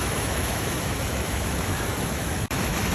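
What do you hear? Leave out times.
Rushing water of Niagara Falls and its rapids: a steady, loud, even rush of noise.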